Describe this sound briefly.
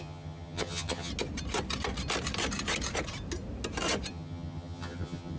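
A hand scraper scraping caked-on grass and dirt off the underside of an upturned lawn mower deck, in quick, irregular rasping strokes.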